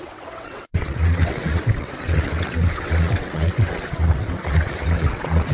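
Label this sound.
sea water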